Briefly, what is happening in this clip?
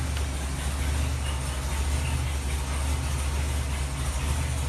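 GM LS 408 stroker V8 with a Holley HiRam intake running on an engine dyno. It idles steadily.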